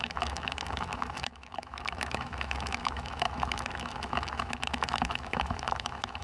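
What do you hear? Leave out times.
Heavy thunderstorm rain falling steadily, a dense patter of many drops striking a surface close to the microphone.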